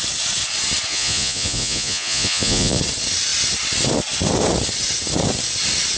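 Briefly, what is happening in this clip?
Steam hissing hard out of the nozzle of a Vapor Chief 100 commercial steam cleaner, with uneven surges.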